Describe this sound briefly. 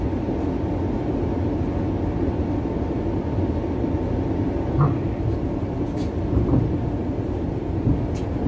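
Inside a Bombardier Flexity Outlook streetcar riding along the track.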